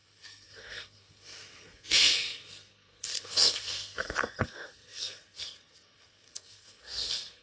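Scattered short clicks and knocks close to the microphone, with a sudden rush of noise about two seconds in that dies away within about half a second, and a cluster of sharp knocks a little later; a faint steady hum runs underneath.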